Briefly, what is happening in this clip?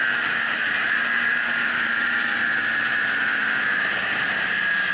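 Snowmobile engine running at a steady cruising pitch, with a high whine over it. The engine note dips briefly several times and climbs back as the throttle is eased and reapplied.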